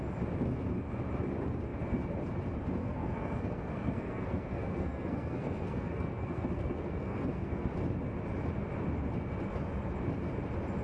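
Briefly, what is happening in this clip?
Running noise of a Meitetsu 2200 series electric train, recorded aboard the motor car Mo 2310 while travelling at a steady pace: an even rumble from the wheels and rails with a faint high whine over it.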